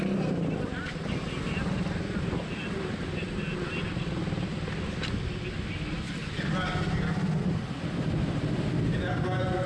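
Motorcycle engine running steadily at low speed as the bike rolls along, with a person talking briefly around the middle and again near the end.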